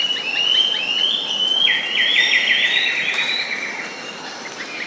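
Rainforest ambience: birds calling in rapid series of high, repeated chirping notes, several overlapping, loudest about a second to three seconds in, over a steady background hiss.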